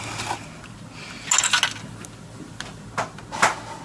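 Plastic model kit parts and their clear plastic bags being handled in the kit box: a short rustle about one and a half seconds in, then a few light clicks of plastic near the end.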